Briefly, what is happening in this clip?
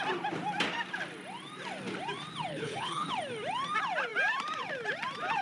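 Siren-like wailing.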